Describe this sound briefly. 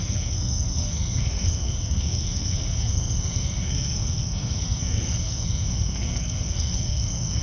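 Night-time chorus of crickets: a steady high-pitched trilling.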